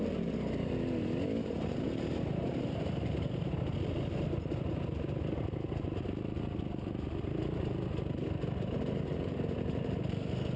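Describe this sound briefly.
Dirt bike engine heard close up from the riding bike itself, at low speed on rough rocky trail.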